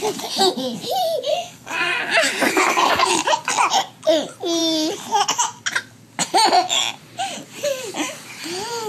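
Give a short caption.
Baby laughing in many short bursts.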